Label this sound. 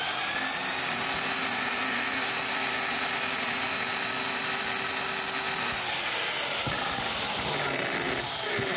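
electric drill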